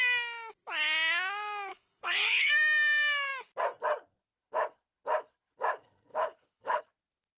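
A domestic cat meowing three times, each meow long and drawn out, followed by a puppy giving about seven short, high yaps. A low rushing noise comes in near the end.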